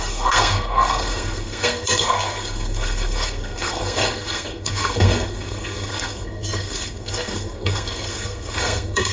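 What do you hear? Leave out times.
Metal spoon tossing rice vermicelli in a glass bowl: a soft, even mixing noise.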